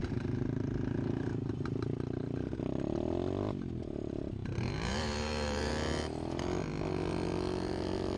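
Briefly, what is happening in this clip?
Two motorcycle engines riding off-road: a 125 cc pit bike close by and a Jawa 250 two-stroke single ahead. Their pitch rises and falls as they rev and change gear.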